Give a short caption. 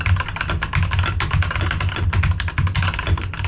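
Typing on a Redragon K654 BlueSiren full-metal mechanical keyboard with linear red switches: a fast, continuous run of keystrokes, pretty quiet, with a soft, cushioned sound, broken by two brief pauses.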